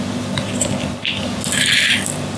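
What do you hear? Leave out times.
Wooden pepper mill grinding black pepper.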